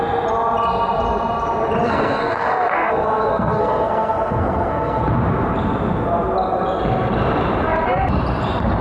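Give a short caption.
Game sound from an indoor basketball court: a ball bouncing on the floor, with players' voices calling out across the hall.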